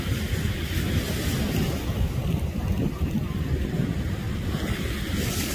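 Wind buffeting a phone's microphone as a steady, fluttering low rumble, mixed with the hiss of surf.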